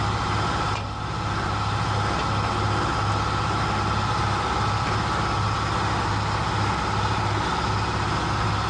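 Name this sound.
laser cutter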